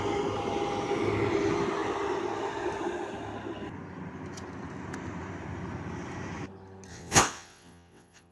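A steady rushing noise, then, about seven seconds in, a single sharp, loud bang as the toy revolver is fired, followed by a couple of faint ticks.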